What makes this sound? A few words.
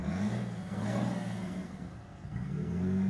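car engine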